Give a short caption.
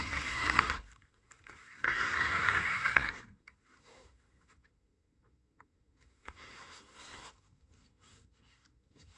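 Linen bookbinding thread pulled through the sewing holes of cotton printmaking-paper signatures.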